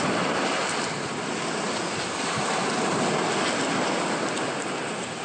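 Small waves washing up onto the sand, the rush swelling to its loudest about three seconds in, with wind noise on the microphone.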